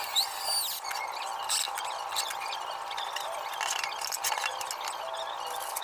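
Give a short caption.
Plywood panels being handled and fitted together on a workbench: irregular wooden knocks and taps with some scraping, and high squeaks now and then.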